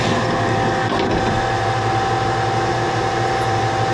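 Hardinge DSMA automatic turret lathe running with a steady hum at its threading step, a J&L die head threading a 1018 steel bolt. There is a brief knock about a second in.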